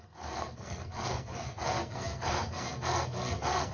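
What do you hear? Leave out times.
Handsaw cutting through a timber door frame leg by hand.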